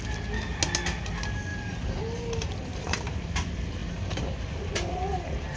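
Fried tofu pieces tipped from a plate into a frying pan, with several sharp clicks of plate and tofu against the pan. A bird gives two low calls in the background.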